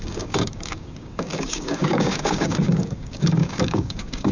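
Irregular knocks, taps and clatter in a small boat as a landing net and fishing gear are handled during a fight with a hooked fish.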